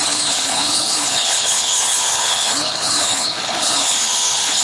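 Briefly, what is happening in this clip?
Electric angle grinder grinding on a steel track frame, sending out sparks. It makes a steady motor whine whose pitch rises and falls back several times as the disc works the steel.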